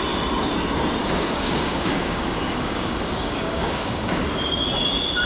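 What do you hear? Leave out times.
A New York City subway 1 train of R62A cars pulling into an underground station: the rumble of wheels on the rails swells as it arrives.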